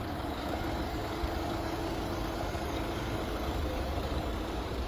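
Fiat Ducato Multijet 130 turbo-diesel engine idling steadily.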